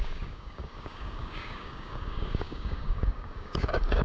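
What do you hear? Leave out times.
Whitewater surf rushing around a stand-up paddleboard, heard from a camera at water level, with wind buffeting the microphone in a constant low rumble.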